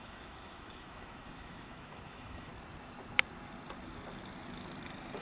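Steady low rumble of outdoor street ambience with road traffic, broken by one sharp click about three seconds in. A low hum starts to build near the end.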